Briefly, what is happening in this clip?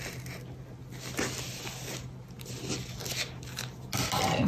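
Scissors cutting through the paper wrapping of a rolled canvas.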